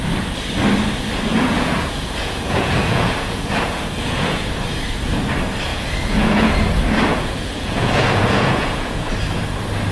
Lithuania, Utena, industrial
at the entrance of metal product factory
20 January 2011